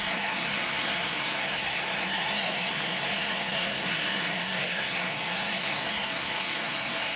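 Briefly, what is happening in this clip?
Steam-driven Tesla turbine with a 3-inch rotor spinning at high speed: a steady loud rush of steam with a high, thin whine. The whine sinks slowly in pitch as the generator's load drags the speed down.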